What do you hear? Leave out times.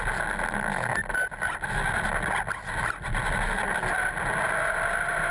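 Car engine running steadily at low speed, picked up by a camera mounted low on the moving car, mixed with rumble and irregular crackling from wind and road.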